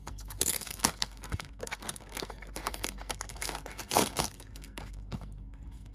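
Clear plastic shrink wrap crinkling and crackling as it is peeled off a Blu-ray case, with the loudest crackles about half a second in and again around four seconds, dying down near the end.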